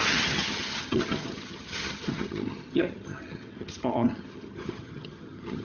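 Plastic air-cushion packing rustling and crinkling as it is pulled out of a cardboard box. It is loudest at the start and dies away within the first couple of seconds, followed by a few scattered short handling knocks.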